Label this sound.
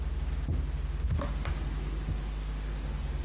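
keyboard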